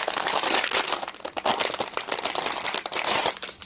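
Clear plastic packaging crinkling as hands pull white plastic sorting trays out of the bag, a dense crackle that dies down near the end.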